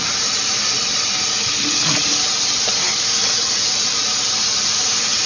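Kitchen faucet running steadily, its stream of water pouring into a stainless steel sink; the sound starts suddenly right at the beginning.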